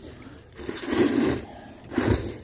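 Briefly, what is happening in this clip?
A man slurping glass noodles from a bowl: several loud, noisy sucking slurps.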